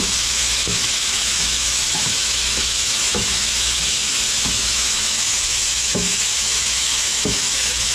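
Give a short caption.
Chunks of pompano fish sizzling as they fry in a nonstick pan. A steady hiss runs throughout, with a few light taps and scrapes of a plastic spatula as the pieces are rolled around.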